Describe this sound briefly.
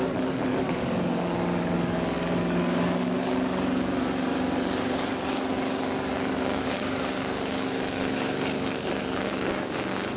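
Iveco pulling truck's diesel engine running hard under full load while it drags a weight sled.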